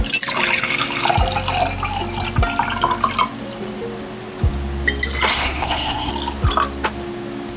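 Water poured from a plastic bottle into empty glass jars: a splashing pour of about three seconds into the first jar, then a shorter pour into the second about four and a half seconds in.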